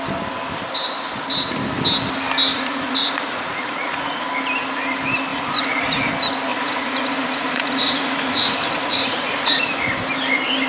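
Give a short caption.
Songbirds chirping in short repeated phrases over a steady low hum from a class 423 electric S-Bahn train standing at the platform.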